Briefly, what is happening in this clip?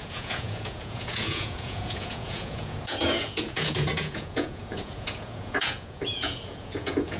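Knocks and clatter of a heavy inverter unit being handled and fitted against the steel wall of an equipment bay.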